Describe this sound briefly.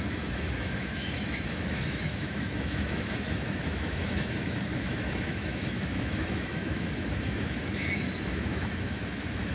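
Freight cars of a Union Pacific manifest train rolling past.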